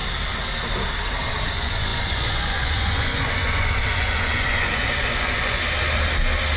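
Wood-fired narrow-gauge steam locomotive CFI 764-431 standing with steam hissing steadily from low down beside it, over a steady low rumble.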